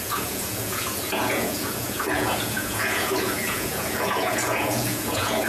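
Bath water sloshing and splashing in uneven bursts as a person shifts and lifts a leg in a full tub, with water running off it, loudest about two seconds in and again during the second half.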